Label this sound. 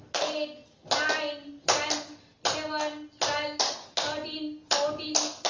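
hand clapping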